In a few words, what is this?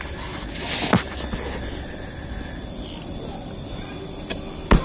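clicks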